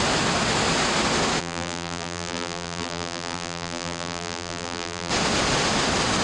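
Steady rush of water in a cave, a cave stream or waterfall, running loud and unbroken.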